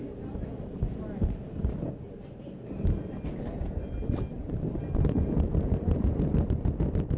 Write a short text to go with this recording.
Arriving at the security checkpoint after waiting in line. This was captured on a Moto G7 Play with the Field Recorder app installed in order to ensure decent audio quality. In this recording, the phone is placed in a bin and brought through the bag checking machine. The acoustics are altered by the placement of the device within the bin. TSA officials and air travelers are heard from all directions.